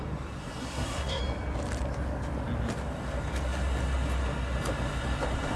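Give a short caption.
Dead, partly stripped BR Standard 4MT tank engine being moved along yard track by a locomotive with a diesel engine running steadily.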